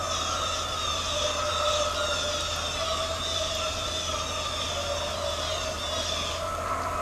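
A pack of deer hounds baying on the chase: several drawn-out, wavering howls overlapping without a break, the sign of hounds running hot on a whitetail's scent.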